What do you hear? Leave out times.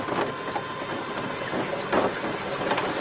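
Water rushing and splashing against the hull of a small electric boat under way, with irregular sharp slaps.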